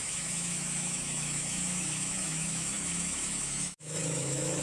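Outdoor ambience: a steady high hiss over a low, wavering hum, cut off for an instant about three and a half seconds in, after which the hum is louder.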